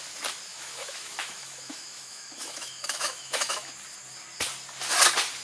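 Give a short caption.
An egrek, a long-poled palm-harvesting sickle, cutting at the stalks and frond bases of an oil palm.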